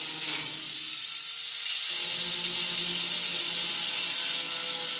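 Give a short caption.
Corded electric angle grinder running at full speed: a steady motor whine with a strong hiss.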